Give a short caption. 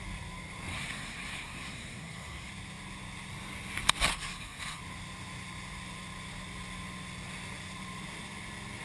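Jet ski running at speed: a steady, muffled drone of engine and rushing water, broken by a few sharp knocks.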